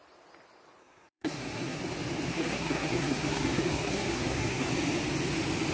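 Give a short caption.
Waterfall's steady rushing roar as it pours into its pool.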